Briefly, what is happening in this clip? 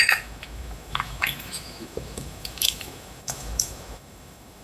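A small jar of tiny nail ball charms being handled.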